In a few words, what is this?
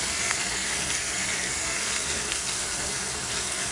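frying meat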